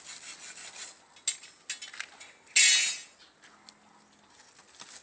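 Handling of a decayed wooden coffin and its brittle lining: scattered clicks and knocks of wood and debris being moved, with one louder, short rustling-scraping burst about three seconds in.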